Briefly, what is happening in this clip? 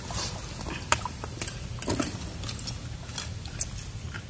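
People eating fried jaraqui: faint, scattered clicks and crunches of chewing.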